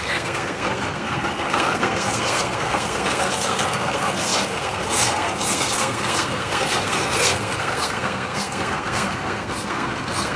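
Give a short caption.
Scrubbing and rubbing noise from cleaning grime off a lawnmower engine, with scattered sharp clicks.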